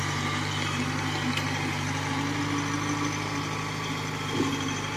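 Diesel engine of a crawler rice combine harvester running steadily under load as the machine crawls up onto the field, its pitch rising slightly midway, with a single knock about four seconds in.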